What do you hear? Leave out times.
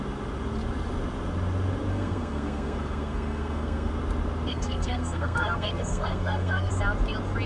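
Car cabin hum while stopped.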